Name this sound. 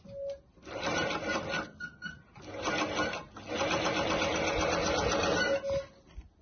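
sewing machine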